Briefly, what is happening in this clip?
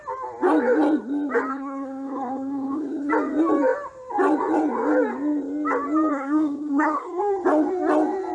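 Irish wolfhound howling in long, wavering notes, broken by short pauses.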